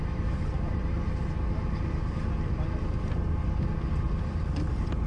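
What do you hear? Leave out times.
Fishing boat's engine running steadily: a low rumble with a faint hum.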